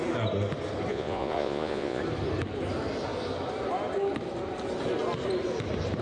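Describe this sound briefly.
A basketball bouncing and dribbling on a hardwood court, with the voices of onlookers chattering, in a large gym hall.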